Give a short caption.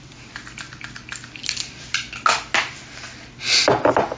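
Light handling noises close to the microphone: scattered small clicks and knocks.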